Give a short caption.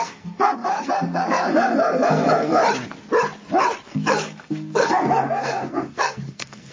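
Two dogs barking repeatedly and fast behind a gate, barks tumbling over one another almost without pause.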